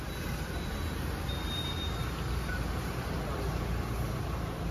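Steady street traffic noise: the low rumble of vehicle engines running and passing, with no break.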